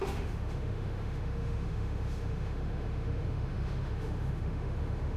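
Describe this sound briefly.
Wright New Routemaster hybrid bus in motion, heard from the upper deck: a steady low drone of the diesel engine, which is running on diesel alone.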